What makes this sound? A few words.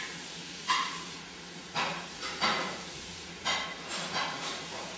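tableware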